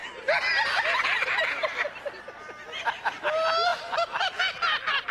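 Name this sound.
laughter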